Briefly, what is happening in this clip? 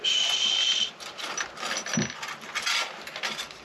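Irregular metallic clicks and clinks as steel rocker arms, wave washers and the rocker shaft of a Honda engine's cam holder assembly are handled and fitted in a stainless steel parts tray.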